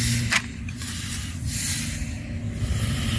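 A sharp click about half a second in as the plastic soap-bottle attachment of a pressure washer is handled, over a steady low rumble.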